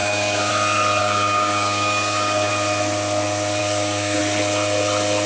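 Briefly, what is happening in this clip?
Motorized backpack mist blower running steadily: its two-stroke engine and fan hold one constant pitch while it blows a spray mist.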